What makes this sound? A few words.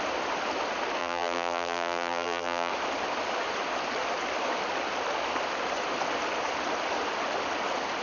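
stream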